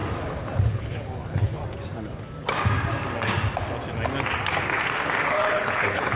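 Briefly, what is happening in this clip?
Indoor sports-hall ambience between badminton rallies: faint background voices.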